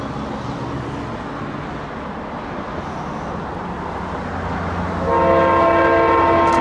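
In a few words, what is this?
train horn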